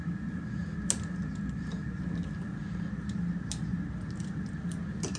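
Small metallic clicks and ticks from a Schlage deadbolt lock cylinder being handled and reassembled by hand. There are a few scattered sharp clicks, the loudest about half a second in, over a steady low hum.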